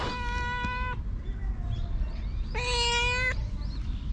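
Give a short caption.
Tortoiseshell stray cat meowing over and over, about a dozen long, drawn-out meows with short gaps between, while being petted.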